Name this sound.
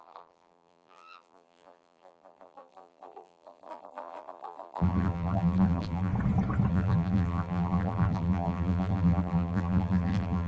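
chicken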